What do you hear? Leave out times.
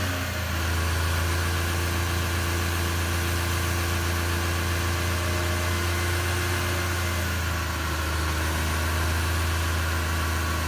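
Cummins diesel pickup running on a chassis dyno.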